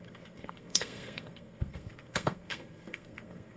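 Computer keyboard keys pressed a few times, sparse separate keystrokes with the loudest about a second in, as an expression is typed.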